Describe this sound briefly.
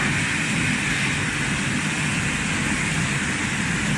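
Automatic plastic crate washing and drying machine running: a steady, even rushing noise with no breaks.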